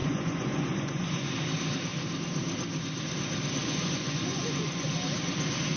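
Helicopter running on the ground with its main rotor turning: a steady engine sound with a thin high whine, and an even rotor beat that comes through clearly from about one and a half seconds in.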